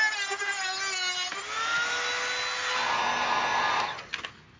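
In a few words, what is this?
rotary tool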